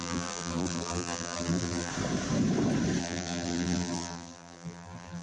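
A car driving past, its tyre and engine noise dying away about four and a half seconds in.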